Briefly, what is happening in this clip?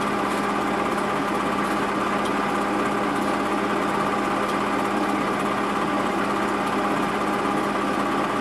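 Steady mechanical hum with a few fixed tones over a hiss, unchanging throughout.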